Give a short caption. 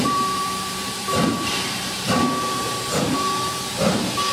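Class 99.32 narrow-gauge steam tank locomotive 99 2321 pulling away, its exhaust chuffs coming faster and faster, over a warning tone that beeps on and off.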